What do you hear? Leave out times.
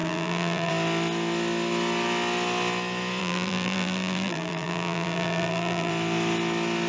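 Porsche 718 Cayman GT4 Clubsport's naturally aspirated flat-six at racing revs, heard from inside the cockpit. Its pitch climbs hard under acceleration, steps down at gear changes and falls away as the car slows for corners, over a constant rush of tyre and road noise.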